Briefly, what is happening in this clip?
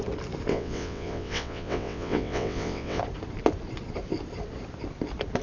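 Close-miked chewing of a mouthful of crispy panko chicken bacon wrap: faint crunching with many small, sharp, wet mouth clicks scattered throughout.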